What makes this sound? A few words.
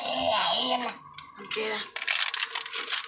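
plastic packet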